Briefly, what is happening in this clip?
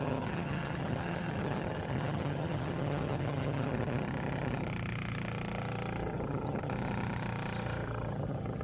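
Yamaha FZ150i (Vixion) 150cc single-cylinder four-stroke engine running through a loud aftermarket GP-style exhaust while riding. The exhaust note climbs and drops repeatedly as the rider accelerates and eases off through the gears.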